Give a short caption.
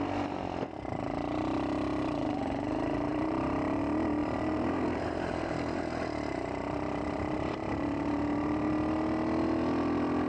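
X18 super pocket bike's small two-stroke engine running under way.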